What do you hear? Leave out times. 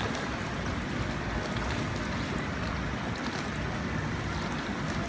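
Steady wind on the microphone over choppy harbour water lapping.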